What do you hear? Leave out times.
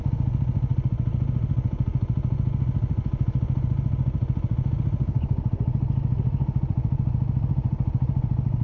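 Yamaha WR250R's single-cylinder 250 cc engine idling steadily.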